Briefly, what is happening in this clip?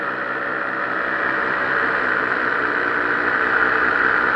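A paramotor's engine and propeller running steadily in flight.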